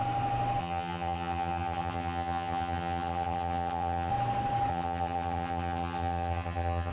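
Bridgeport vertical mill's variable-speed spindle head running with a steady high whine over a low hum. About six seconds in it is switched off, and the whine falls in pitch as the spindle coasts down.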